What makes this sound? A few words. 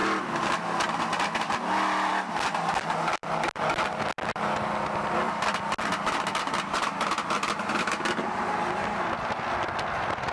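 road traffic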